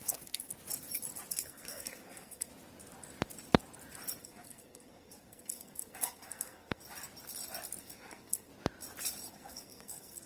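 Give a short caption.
Several dogs playing and wrestling in snow, with occasional short whines and yips over scattered light clicks and rustles.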